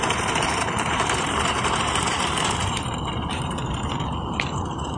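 Toy remote-control cars driving on asphalt: a steady whir of small electric motors with wheel noise.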